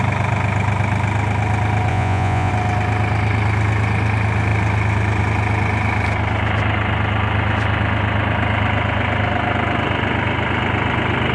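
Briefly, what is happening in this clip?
New Holland 4710 tractor's three-cylinder diesel engine running steadily under load as it pulls a tined cultivator through the soil, with a low even drone and diesel clatter.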